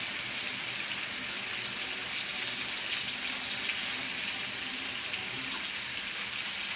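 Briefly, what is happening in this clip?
Chicken frying in a pan, a steady sizzling hiss.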